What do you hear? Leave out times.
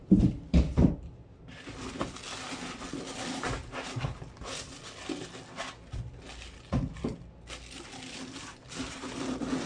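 Clear plastic bag wrapped around a power inverter crinkling and rustling as it is handled.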